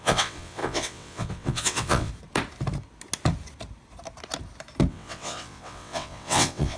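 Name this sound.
computer case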